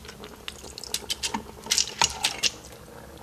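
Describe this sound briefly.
Home-canned tomatoes sloshing out of a glass canning jar into a stainless steel Instant Pot insert, with a wooden spatula clicking and scraping against the jar and pot.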